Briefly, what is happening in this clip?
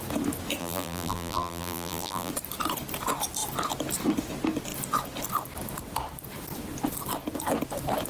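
Close-miked biting and chewing of lumps of edible chalk: a steady run of sharp crunches as the chalk breaks between the teeth.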